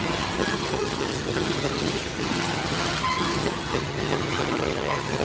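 Freight train of covered hopper cars rolling past close by: a steady rumble of steel wheels on rail with clickety-clack of the wheels and a few brief, faint wheel squeals.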